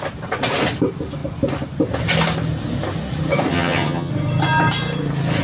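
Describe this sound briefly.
Irregular metal clinks and taps of a wrench working the cap onto a motorcycle front fork tube as the fork is reassembled.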